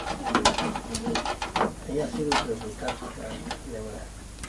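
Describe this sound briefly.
Several sharp metal clicks and clinks of a hand tool working at the firebox of a small wood-burning stove, with low voices murmuring beneath.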